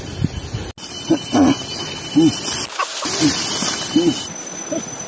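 A series of short, low hooting calls from an animal, repeating about once every three-quarters of a second after an abrupt cut about half a second in.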